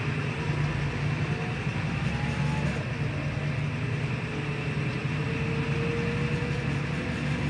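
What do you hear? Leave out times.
MAN NL222 city bus heard from inside the passenger cabin while driving: its six-cylinder diesel engine and road noise run steadily.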